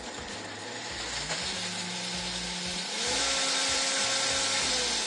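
KitchenAid K400 blender's 1200-watt motor chopping drained chickpeas, its pitch stepping up twice as the speed is raised from 1 toward 5, then starting to wind down near the end.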